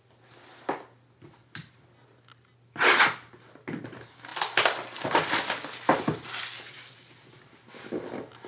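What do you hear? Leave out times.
Plastic shrink-wrap being torn and crinkled off a sealed cardboard box of trading cards.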